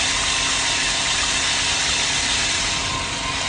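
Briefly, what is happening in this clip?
LEGO Technic electric motors running steadily, driving the excavator's linear actuators to move its boom and arm.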